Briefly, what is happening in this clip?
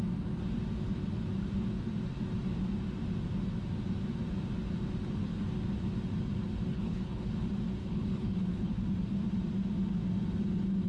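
Jet airliner cabin noise while taxiing: a steady low rumble from the engines and the rolling aircraft.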